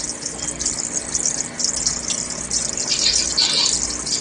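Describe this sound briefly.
Aquarium water bubbling and dripping steadily, with the fizz of rising air bubbles.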